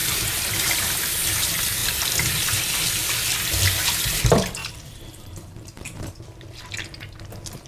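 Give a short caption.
Kitchen tap running into a stainless steel sink, water splashing over raw turkey legs as they are rinsed by hand.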